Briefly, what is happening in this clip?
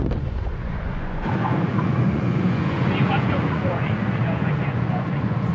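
V8 muscle cars accelerating hard side by side at highway speed in a roll race, heard from inside a car with wind rushing past. The engine note sinks.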